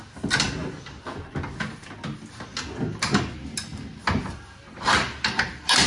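Tractor seat being unlatched and swivelled around on its metal base: a run of clunks, clicks and rattles, with the loudest clunk near the end.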